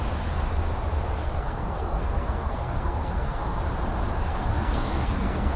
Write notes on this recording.
Cicada cry, traffic sound, In the bamboo edge